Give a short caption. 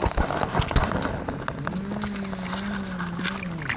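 A two-stroke chainsaw running steadily, its engine note dipping and rising.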